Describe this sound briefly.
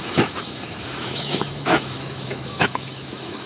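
Steady high chirring of insects, with scattered short knocks and scrapes of a long-handled hoe working the soil.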